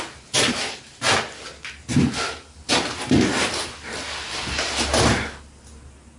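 Handling noises: a string of short knocks and scrapes, roughly a dozen over about six seconds, as someone moves around an old milling machine and handles it while getting it ready to plug in.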